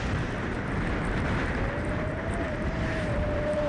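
Wind rumbling on a bicycle-mounted camera's microphone while riding on a wet road, mixed with the tyre and engine noise of a car passing close alongside. About two seconds in, a steady whining tone joins.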